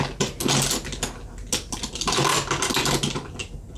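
Small plastic makeup items clicking and clattering as they are sorted through, in a run of quick, irregular clicks.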